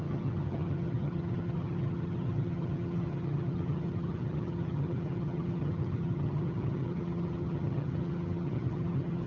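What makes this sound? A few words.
machine hum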